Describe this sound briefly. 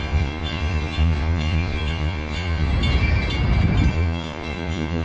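A train rumbling past, with several steady high whining tones over a deep rumble.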